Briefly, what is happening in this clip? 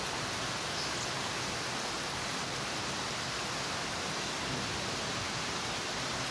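Heavy rain falling steadily.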